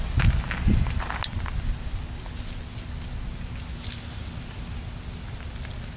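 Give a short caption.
A toy poodle's paws stepping and scuffing on crushed shell gravel, a few faint scattered clicks and crunches.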